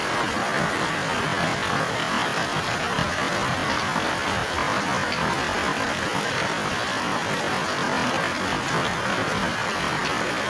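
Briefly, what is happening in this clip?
Heavy rain pouring down in a steady downpour, an even hiss that does not let up.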